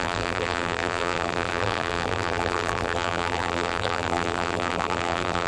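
Steady rushing of a shallow, fast-flowing river running over rocks.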